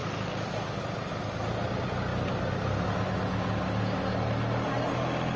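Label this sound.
car engine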